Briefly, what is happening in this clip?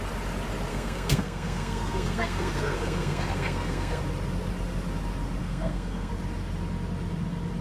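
Semi-truck diesel engine idling steadily, with a few sharp clicks over it.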